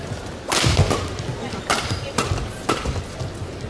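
Badminton rackets striking the shuttlecock during a doubles rally: a series of sharp, crisp hits about half a second to a second apart, the loudest about a second in.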